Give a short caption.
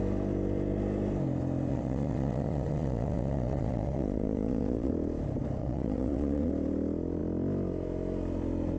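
Beta 390 RR-S single-cylinder four-stroke dual-sport motorcycle engine running under way, its pitch rising and falling with the throttle.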